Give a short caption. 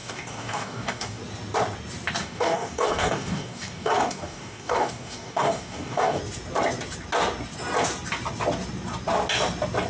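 Metal parts of a forklift starter motor clinking and knocking together as they are handled, in a string of irregular sharp clinks.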